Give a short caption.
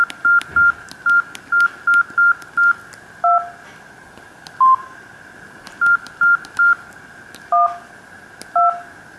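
Samsung GT-E2550 Monte Slider keypad tones.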